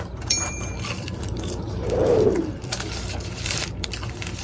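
Paper burger wrapper rustling and crinkling as it is handled, with a brief low sound about two seconds in.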